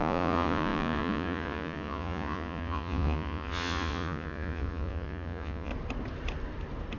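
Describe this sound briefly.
Wind and road noise from a moving bicycle, with traffic.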